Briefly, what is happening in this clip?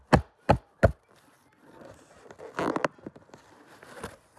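A series of sharp knocks and thuds.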